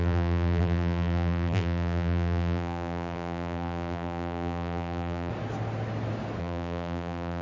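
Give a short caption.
Steady low hum and background noise of a large indoor garage, with no engine running.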